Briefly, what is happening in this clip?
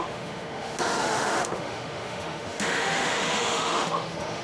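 Handheld gas torch flame hissing as it scorches dark stripes into a carved cedar raccoon's tail.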